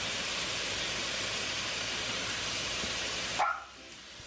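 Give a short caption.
Chicken thighs sizzling steadily in hot oil with chopped onion in a frying pan.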